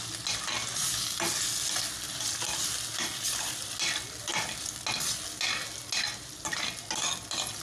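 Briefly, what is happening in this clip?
Spatula scraping and knocking against a stainless steel frying pan as chicken pieces are stirred, in many irregular strokes, over a steady sizzle of the chicken frying in soy sauce.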